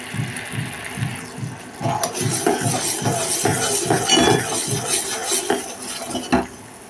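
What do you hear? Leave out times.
A spoon stirring sugar syrup in a steel pot, scraping and clinking against the sides.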